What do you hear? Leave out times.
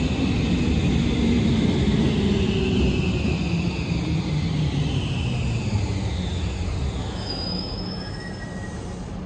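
Helsinki metro train pulling into an underground station and braking to a stop. The rumble builds as it arrives and runs along the platform, and a whine falls steadily in pitch as it slows.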